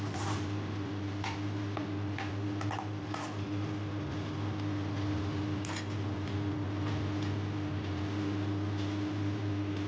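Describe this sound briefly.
Spatula scraping and tapping against a granite-coated wok as fried rice is stir-fried, in quick irregular clicks and scrapes, over a steady low hum.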